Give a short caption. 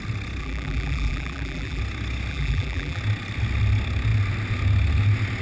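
Go-kart engine running at speed, its note rising and falling as the kart accelerates and lifts through the corners, heard from a camera mounted on the kart with a heavy low rumble under it.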